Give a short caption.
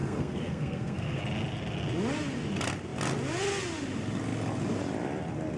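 A procession of motorcycles riding off one after another, their engines revving up and dropping back over and over as each pulls away, over the steady running of many more bikes waiting their turn.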